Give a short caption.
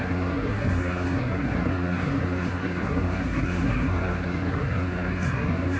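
Steady low mechanical hum with a constant tone throughout, and faint short scratches of a felt-tip marker drawing on paper.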